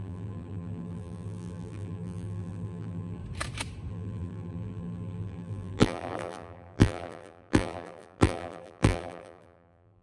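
Mossberg 590 Shockwave 20-gauge pump-action shotgun fired five times in quick succession, under a second apart, each shot ringing out briefly. Two quick clicks come a couple of seconds before the first shot.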